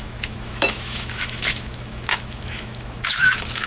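Mostly quiet with a faint steady hum, broken by a few light clicks and clinks and one brief louder noise near the end.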